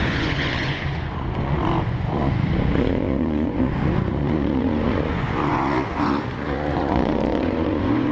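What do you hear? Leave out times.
Motocross bike engine heard onboard from the rider's helmet camera, running hard, its revs repeatedly climbing and falling as it races around the dirt track.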